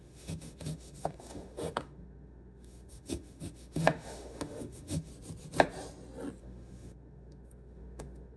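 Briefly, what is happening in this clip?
Kitchen knife slicing a lemon on a wooden cutting board: two runs of quick cuts, each stroke ending in a knock of the blade on the board.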